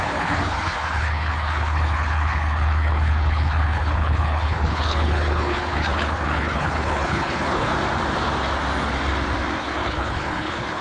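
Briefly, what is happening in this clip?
Multi-lane highway traffic: a steady roar of tyres and engines from passing cars and trucks.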